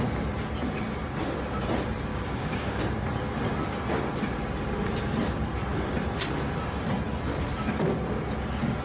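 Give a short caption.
Soap-making machinery running steadily with a drone, with occasional sharp knocks and clicks from the bars and metal parts being handled.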